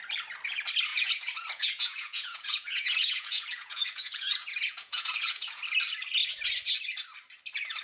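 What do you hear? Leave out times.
Pet budgerigars chattering and warbling without pause, a dense run of quick chirps, clicks and squawks.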